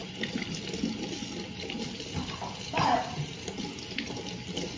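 Water running from a tap into a sink, a steady rushing with light clinks and knocks; a brief louder sound about three seconds in.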